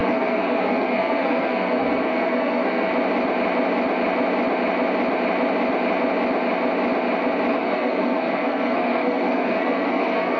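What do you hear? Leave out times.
O scale model train set giving a steady, even running noise with a single held mid-pitched tone through it.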